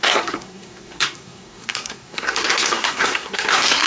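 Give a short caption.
Plastic packaging crinkling and rustling by hand as a plastic mailer bag is torn open and the box inside is pulled out.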